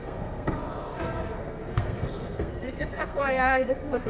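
A basketball bouncing a few times on a gym floor, with voices echoing through the hall. A loud, drawn-out, wavering call from a voice comes near the end.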